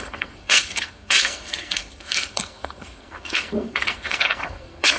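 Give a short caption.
Irregular sharp clacks and clinks of steel knives, cleavers and skewers being handled, with rustling of the leather roll case between them, about ten knocks in all.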